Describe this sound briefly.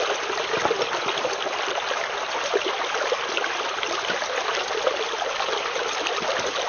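Shallow rocky stream running steadily over stones, a continuous burble of moving water.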